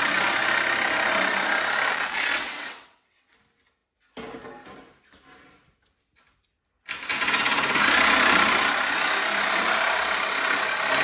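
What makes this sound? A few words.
jigsaw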